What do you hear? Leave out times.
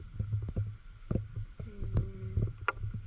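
Scattered light knocks and clicks of a handheld camera being moved through a room, over a steady low hum.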